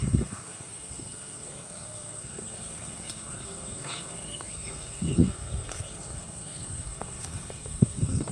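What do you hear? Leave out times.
Countryside pond-side ambience: a steady high insect drone with faint bird chirps, broken by a few low rumbling bursts.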